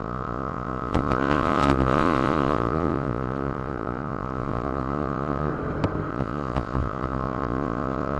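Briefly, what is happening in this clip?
Dirt bike engine running quietly at low revs with several sharp knocks and clicks.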